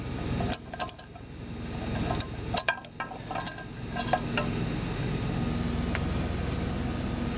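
Truck engine idling steadily, with several light clicks and knocks in the first half from the frying pan and things around it being handled.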